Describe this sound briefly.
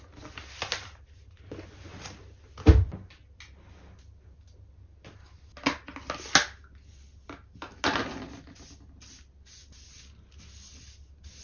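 Close-up cleaning sounds on a hard entryway floor.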